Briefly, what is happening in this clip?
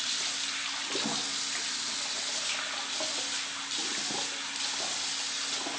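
Bathroom sink tap running steadily while teeth are brushed, with a toothbrush scrubbing over the sound of the water and a steady low hum.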